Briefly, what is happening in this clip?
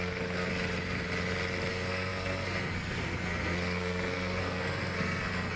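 Engine and road noise heard from inside a moving vehicle: a steady drone with a low hum and a higher engine note that wavers slowly in pitch.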